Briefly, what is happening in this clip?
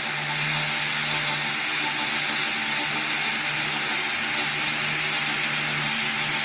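Corded electric hand drill with a wide boring bit drilling into a wooden stump, its motor whining steadily under load.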